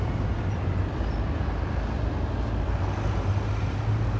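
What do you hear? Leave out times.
Street traffic: diesel engines of double-decker buses and cars running past, a steady low rumble.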